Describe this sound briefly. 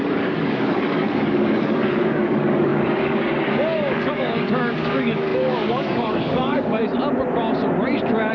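A field of stock-car V8 engines running hard on the opening lap.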